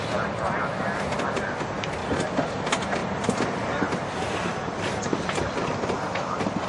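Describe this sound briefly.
A horse's hoofbeats on sand arena footing as it canters and jumps a course, over a steady background noise with faint voices.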